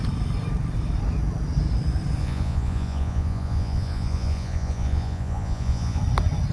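Outdoor ambience: a steady low rumble with faint high chirping, and one sharp click about six seconds in.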